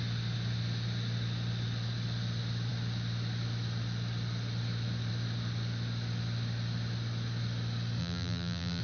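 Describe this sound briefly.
Light aircraft's propeller engine droning steadily, heard inside the cabin: a loud, even low hum under a rushing hiss of airflow.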